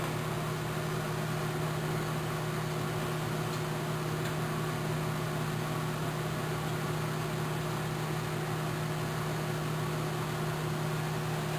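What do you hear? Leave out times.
Microwave oven running a heating cycle: a steady hum with fan noise.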